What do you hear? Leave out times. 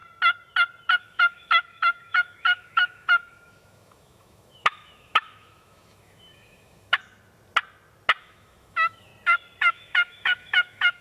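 Wild turkey yelping.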